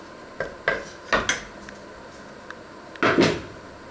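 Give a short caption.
Diced onion tipped off a wooden board into a small stainless-steel saucepan, with a few knocks and clinks.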